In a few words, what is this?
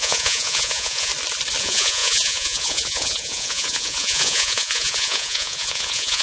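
frying vegetables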